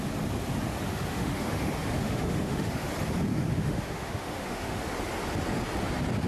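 Waves washing in over a rocky, shallow shoreline, with wind buffeting the microphone.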